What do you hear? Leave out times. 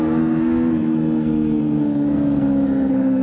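2012 Triumph Daytona 675R's 675cc inline-three engine at racing speed, heard from on the bike.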